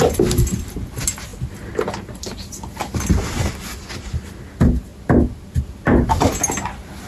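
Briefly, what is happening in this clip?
A beagle moving about on a carpeted floor while waiting for a treat: a series of short, sharp knocks and thumps.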